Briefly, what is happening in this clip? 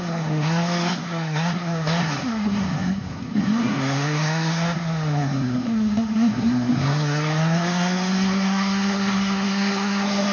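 Suzuki Samurai's engine revving hard under load in deep mud, held mostly at steady high revs.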